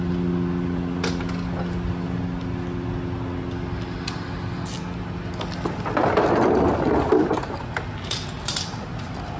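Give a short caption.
Hand ratchet, socket and extension worked against a tight, factory-torqued transfer case fill bolt: scattered metal clicks and clanks of the tools, with a few louder bouts of scraping and rattling.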